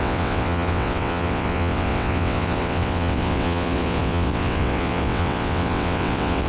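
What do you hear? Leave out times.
Ocean surf breaking on a sandy beach: a steady, unbroken wash of small waves rolling in and running up the sand.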